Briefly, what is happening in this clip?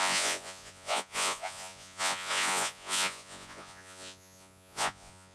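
A heavy knife chopping and shaving the husk off a coconut held in the hand: many sharp chops in quick runs.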